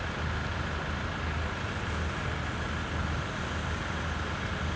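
Heavy diesel engine of a truck-mounted mobile crane running steadily, a low even rumble with a steady whine above it.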